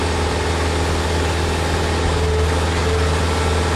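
Hitachi Zaxis 48U mini excavator's diesel engine running steadily while the boom, arm and bucket are worked to lift a load of soil.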